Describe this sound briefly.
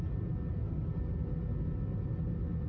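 Airbus A319 jet engines at takeoff thrust, heard from inside the cabin, over a heavy runway rumble from the wheels.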